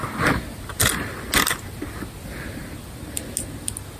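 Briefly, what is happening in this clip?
Small plastic toy-brick pieces of a model car clicking and snapping as they are handled and pressed back into place: quiet, irregular clicks.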